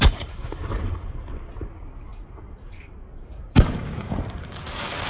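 Aerial fireworks bursting: a sharp bang just after the start and another about four seconds in, each followed by crackling, the second crackle lasting over a second.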